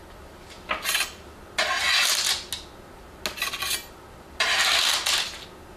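Metal spatula scraping under freshly baked cookies on a baking tray, about five short scrapes a second or so apart.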